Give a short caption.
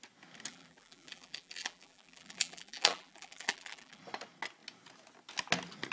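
Plastic parts of a large Ultimate Bumblebee transforming figure clicking and snapping as they are folded and pegged into car mode: irregular sharp clicks.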